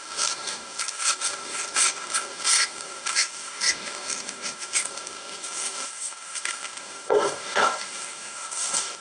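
Masking tape crackling and rustling as it is handled and wrapped around metal tin snips with gloved hands, followed about seven and a half seconds in by two sharp knocks, half a second apart, as the taped snips are set down on a board.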